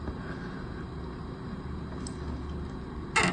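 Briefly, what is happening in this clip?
Computer mouse on a desk clicking in quick runs of sharp ticks.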